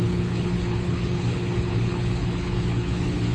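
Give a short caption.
A RYKO UltraSonic 2001 overhead car wash heard from inside the car: a steady low hum of machinery.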